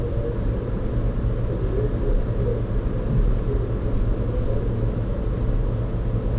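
A steady low rumble of background noise, like distant traffic, with faint muffled sounds above it.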